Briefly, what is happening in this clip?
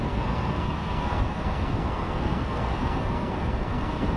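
1962 Ferrari 250 GT/E's 3-litre V12 running as the car drives along, heard close over the open engine bay.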